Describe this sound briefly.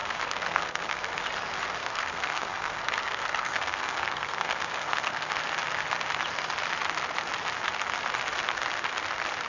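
Steady rain pattering on an open umbrella, a dense even crackle that never lets up.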